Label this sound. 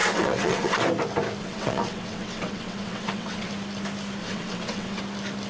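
TV cabinet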